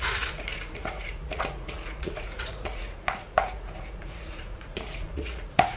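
Soaked toor dal (split pigeon peas) sliding and dropping from a plastic bowl into a metal pressure cooker: a faint patter with a few light clicks, the sharpest about three and a half seconds in and again near the end.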